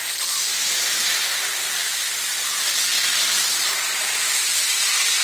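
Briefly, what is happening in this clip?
Power jet (rain gun) sprinkler shooting a long jet of water: a steady hiss of spray, swelling louder several times.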